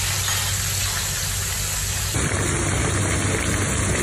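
Food sizzling in hot oil in a frying pan, a steady hiss that changes and grows a little louder about halfway through.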